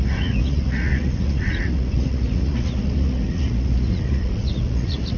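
Outdoor marsh ambience: a steady low rumble with several short bird calls, the first three in quick succession and one more near the end.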